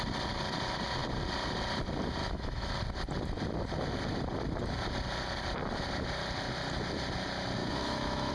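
Outboard motor of a motorized canoe running steadily under way, a continuous low drone, with wind buffeting the microphone.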